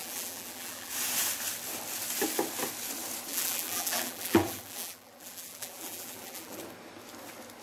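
Thin plastic bags rustling and crinkling as speaker units are pulled out of their wrapping. A single sharp knock comes about four and a half seconds in.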